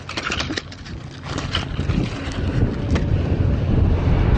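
Wind rumbling on the microphone, growing louder toward the end, with scattered crunches and clicks as gravel is stepped on and a board is picked up off it.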